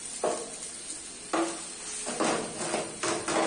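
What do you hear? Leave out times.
Wooden spoon knocking and scraping against a non-stick frying pan as chopped onion is stirred, about seven separate knocks, several with a short ring.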